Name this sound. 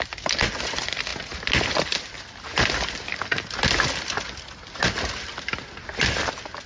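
knife chopping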